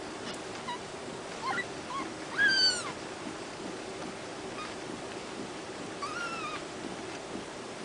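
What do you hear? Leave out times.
Newborn kittens mewing while they jostle at their mother's teats: about six short, high-pitched cries that rise and fall.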